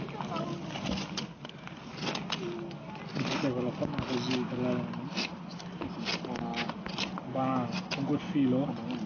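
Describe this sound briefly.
Fixed-blade knife carving a point on a dry wooden stick: a string of short, sharp cutting and scraping strokes at an uneven pace, with a few louder clicks of the blade biting the wood.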